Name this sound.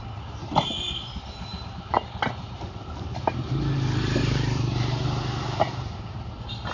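bricks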